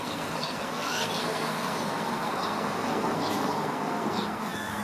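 Small birds chirping in short high calls about every second or so, over a steady outdoor background hiss.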